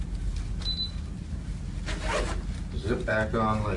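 A waterproof YKK zipper being worked along the edge of a Cordura motorcycle pant's vent panel to zip it back on, in short zipping strokes with the loudest rasp about two seconds in. A man's voice murmurs briefly near the end.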